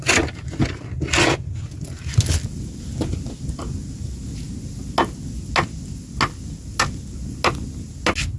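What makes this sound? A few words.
digging tool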